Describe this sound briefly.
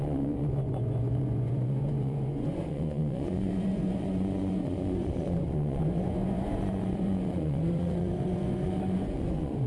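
Ford Escort Mk1 1100's four-cylinder engine heard from inside the cabin, driven hard on a track.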